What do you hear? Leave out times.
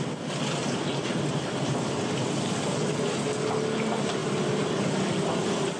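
Busy restaurant kitchen noise.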